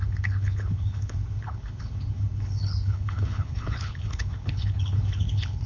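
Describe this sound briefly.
Cat chewing wet food and kibble from a plate, with soft clicks of chewing throughout.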